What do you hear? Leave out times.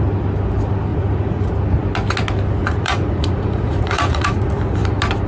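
Small plastic toy bread pieces clicking and tapping as they are handled and set down on a toy baking tray.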